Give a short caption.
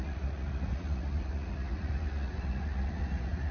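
Class 56 diesel-electric locomotive running under power at crawling speed, its sixteen-cylinder Ruston-Paxman engine giving a steady low rumble as it pulls away.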